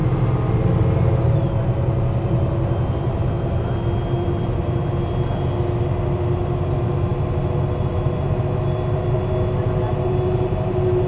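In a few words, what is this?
bus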